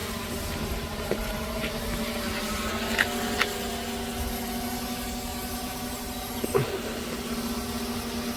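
DJI Mini 3 Pro quadcopter flying overhead, its four propellers giving a steady, even hum with a few faint ticks along the way.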